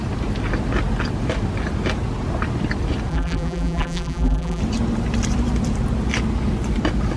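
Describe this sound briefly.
Close-up chewing and biting of a fried chicken drumstick, with small wet clicks and crunches scattered throughout. A low steady hum sits underneath.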